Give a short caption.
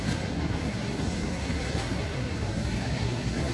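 Steady low rumble of outdoor city ambience, like distant traffic, with a few faint clicks.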